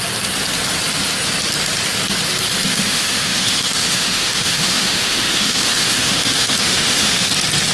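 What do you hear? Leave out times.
N-scale model train, a diesel locomotive pulling hopper cars, running on the layout's track: a steady hiss of wheels and motor with light clicking of wheels over the rail joints.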